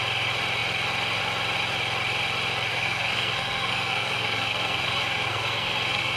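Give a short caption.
Kawasaki scooter engine idling steadily with its belt-drive cover and variator removed, so the crankshaft and starter clutch (bendix) gear run exposed.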